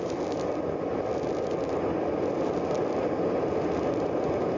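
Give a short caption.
Propane forge burners running steadily, a constant rushing hiss as the blade is heated.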